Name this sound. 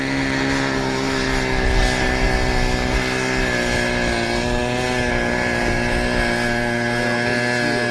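engine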